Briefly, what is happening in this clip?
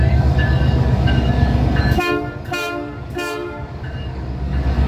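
Diesel locomotives of a passing train rumbling by close to the track.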